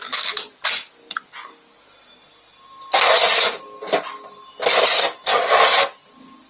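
A cast-iron stove firebox door latched shut with two sharp clicks. About three seconds later the metal ash drawer beneath it slides open, and near the end it is pushed back shut in two sliding strokes.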